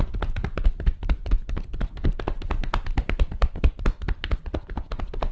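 Percussive hand massage on a thigh through denim jeans: a fast, steady run of hand strikes, about eight to ten a second.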